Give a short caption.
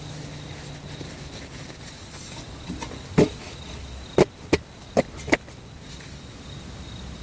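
Insects chirring steadily on one high note.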